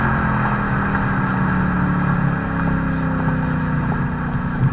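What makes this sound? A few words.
car exhaust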